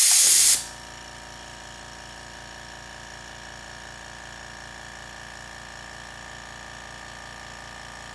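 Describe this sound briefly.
Compressed air hissing loudly from a blowgun.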